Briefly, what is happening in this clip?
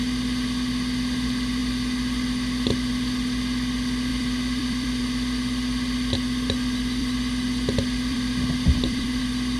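Hitachi Ultrastar 15K300 15,000 RPM SAS hard drive spinning.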